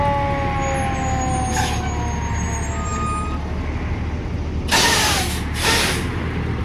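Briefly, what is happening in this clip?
Pierce fire engine's diesel running steadily as it pulls out of the station bay.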